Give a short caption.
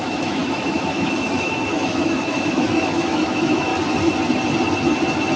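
CNC machining centre milling a steel workpiece under a coolant spray: steady machine and cutting noise with a thin, high steady whine.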